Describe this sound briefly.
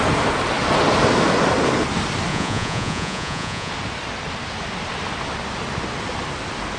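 Ocean surf breaking on a sandy beach.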